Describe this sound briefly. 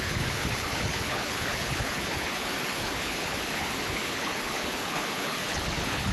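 Wind buffeting the microphone: a steady rushing noise.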